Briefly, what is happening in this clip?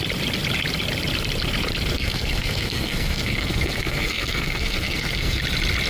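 Water trickling steadily over stones in a small hill stream, a constant splashing hiss flecked with little drips.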